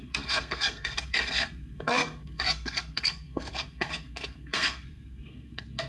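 Metal spatula scraping and knocking against the inside of a metal wok in a quick run of short strokes, scooping thick sambal out into a bowl. The strokes thin out to a couple of scrapes near the end.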